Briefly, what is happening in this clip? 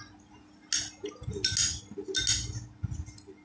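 Eating rice and curry by hand: soft squishing of fingers mixing rice on a china plate, with chewing, and a metal spoon clinking on a glass bowl and china plates.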